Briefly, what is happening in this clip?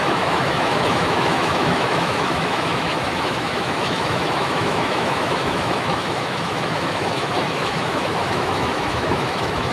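Heavy typhoon rain pouring down with gusting wind: a steady, dense hiss, with low gusty rumbles of wind on the microphone now and then.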